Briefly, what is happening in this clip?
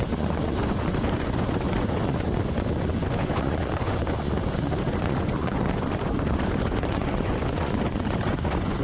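Loud, steady wind noise on the microphone of a motorcycle at speed, with the bike's engine and road noise under it.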